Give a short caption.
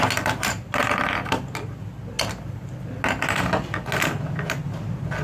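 Plastic magnetic stick-and-ball building pieces clicking and clattering as they are snapped together and shuffled about on a tabletop, in irregular bursts of sharp clicks.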